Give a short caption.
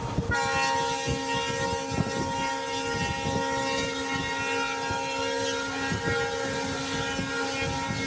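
Multi-note horn of a WDP4D diesel locomotive hauling an express running through a station without stopping: one blast ends just as the sound opens.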